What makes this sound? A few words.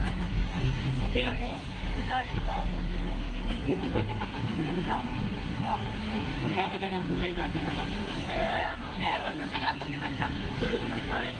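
road traffic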